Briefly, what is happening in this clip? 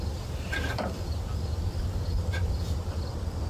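Small scattered clicks and taps of hands handling the carburetor and governor linkage on a lawnmower engine that is not running.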